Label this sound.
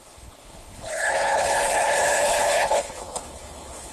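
steam locomotive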